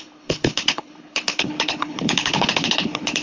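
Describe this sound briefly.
Steel chisel chopping into a softwood timber, with quick volleys of sharp taps.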